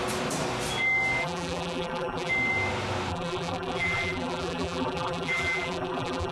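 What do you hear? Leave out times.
Elevator car in motion.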